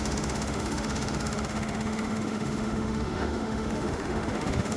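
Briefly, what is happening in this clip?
Caterpillar E200B excavator's diesel engine running steadily as it digs and loads dirt into a dump truck.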